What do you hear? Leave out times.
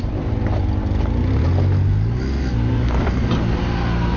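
Can-Am Maverick X3 side-by-side's turbocharged three-cylinder engine running under load off-road, its pitch rising and falling again and again as the throttle comes on and off. A few sharp knocks sound over it.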